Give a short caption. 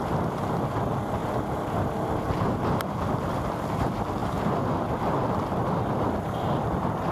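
Steady rumble and hiss of riding along a city street among motorcycles and scooters: engine and road noise.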